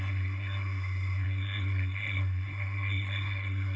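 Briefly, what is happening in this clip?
Tracked Kanga Kid mini skid steer's engine running loudly at a steady speed, heard close up from on the machine, with an even low hum and only small dips in level.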